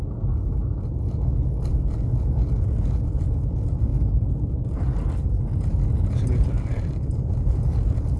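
Steady low rumble of a Subaru Impreza driving on a snow-covered highway, heard inside the cabin: tyre and road noise over packed snow with the engine running under it.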